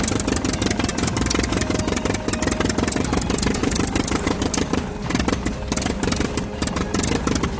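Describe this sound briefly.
A small engine on a homemade model locomotive running with a fast clattering beat, its speed rising and falling.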